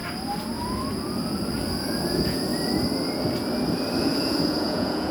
Sound effects > Vehicles
A tram is passing by and speeding up. Recorded in Tampere with a samsung phone.